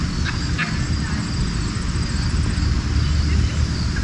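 Crickets chirring steadily in a high, even drone, over a low rumble of wind on the microphone that swells a little past the middle, with two brief high chirps about half a second in.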